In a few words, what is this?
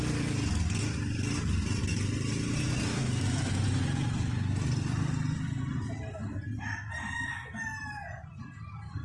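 rooster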